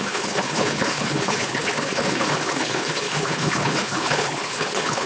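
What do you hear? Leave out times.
Kitchen tap running a steady stream of water into a metal saucepan in the sink, splashing as it fills the pan.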